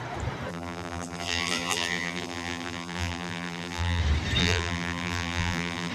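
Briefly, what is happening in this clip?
Handling noises from food and a foam takeout box over a steady low background rumble.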